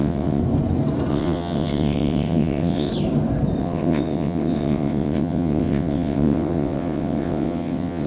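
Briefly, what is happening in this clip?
Birds chirping over a steady low rumble and hum of a moving chairlift, with a few faint clicks along the way.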